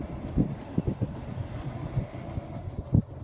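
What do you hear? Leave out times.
Motorcycle riding along a rough dirt track: a steady engine note under frequent short knocks and rattles from the bumps.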